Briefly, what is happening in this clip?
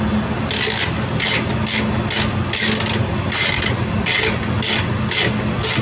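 Hand ratchet tightening the mounting nuts of a bill validator.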